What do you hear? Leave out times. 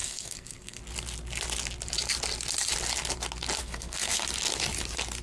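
Foil trading-card pack wrappers crinkling and tearing as packs are ripped open by hand, in irregular bursts of crackle.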